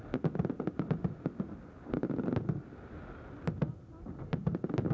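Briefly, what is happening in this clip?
Fireworks display: aerial shells bursting in rapid volleys of sharp bangs and crackles, with short lulls between volleys where people's voices are heard.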